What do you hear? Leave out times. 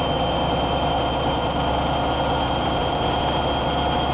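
Hoover A8506 washer-dryer on a spin.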